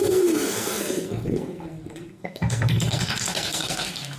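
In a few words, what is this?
water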